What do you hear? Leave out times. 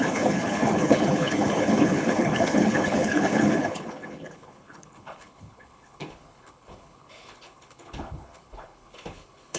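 Zanussi ZWC1300 compact washing machine taking in water through its inlet during the final rinse.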